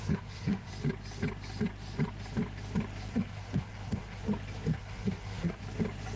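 Pneumatic soil-piercing tool (impact mole) hammering slowly in its launch trench: dull, even blows about two and a half times a second, over a steady engine hum.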